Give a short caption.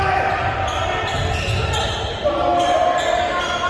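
Live basketball game in a large, echoing gym: voices call out on and off over the ball bouncing on the hardwood court.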